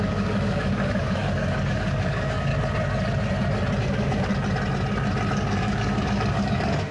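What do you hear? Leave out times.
1972 Chevrolet Chevelle SS's 8.2-litre 502 cid big-block V8 idling with a steady, deep exhaust rumble.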